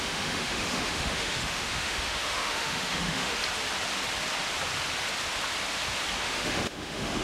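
Steady rain falling, a dense even hiss with a low rumble underneath. It drops out for a moment near the end, then comes back a little louder.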